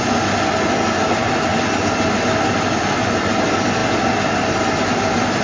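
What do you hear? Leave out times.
Automatic toilet-paper roll cutting machine running steadily, a loud machine noise with a constant whine made of several steady tones.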